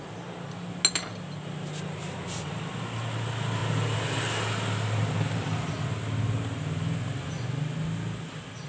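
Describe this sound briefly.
A few sharp metallic clinks of hand tools, a socket knocking against metal.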